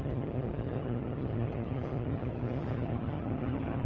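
Steady low background rumble of outdoor ambience, with no distinct events.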